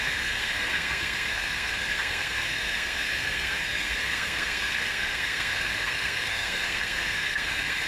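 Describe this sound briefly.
Mountain stream rushing steadily over rocks, a constant hiss of flowing water. Three brief ticks stand out.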